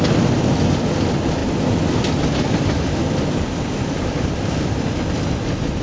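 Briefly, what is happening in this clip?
Low, steady rumble inside an Airbus A320 cockpit during the landing rollout.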